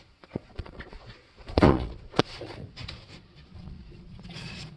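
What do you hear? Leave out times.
Glass sauna door being opened by its wooden pull handle: a few sharp knocks and clunks.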